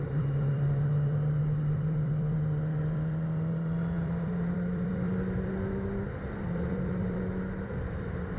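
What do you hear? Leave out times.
Sport motorcycle engine running under way.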